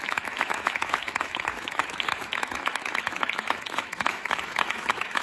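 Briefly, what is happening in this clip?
Theatre audience applauding, many hands clapping in a dense, steady patter.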